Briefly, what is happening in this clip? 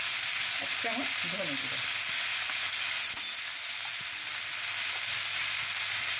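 Vegetables sizzling steadily in oil in a nonstick frying pan.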